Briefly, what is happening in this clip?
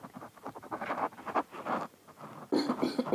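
A person coughing several times in short fits.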